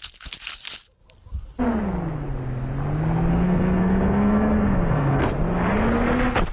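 Racing quadcopter, brushless motors and propellers, whining with a pitch that falls, rises and falls again as the throttle changes. It is preceded by a quick run of sharp clattering knocks, with a few single knocks near the end.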